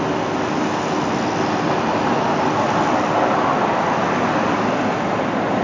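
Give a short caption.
Steady din of heavy machinery and traffic.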